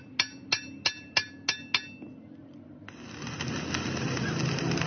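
Chipping hammer striking weld slag on a steel truck axle housing: seven sharp, ringing blows, about three a second. After a short pause, an electric welding arc starts and crackles steadily for the last two seconds.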